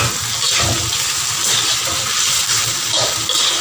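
Spatula scraping and tossing glass noodles and bean sprouts in a metal wok over a steady frying sizzle. There are several sharp scrapes against the pan, the loudest about three seconds in.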